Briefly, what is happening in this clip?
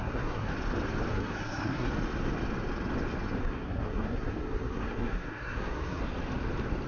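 Riding noise from a Kawasaki Versys 650 cruising steadily at about 60 km/h: wind rushing over the camera's microphone on top of the parallel-twin engine running.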